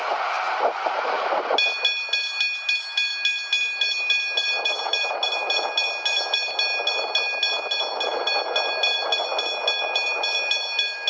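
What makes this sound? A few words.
level crossing bell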